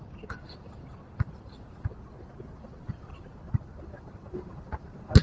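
A football being kicked back and forth: about five dull thuds of foot striking ball at uneven intervals, the loudest near the end.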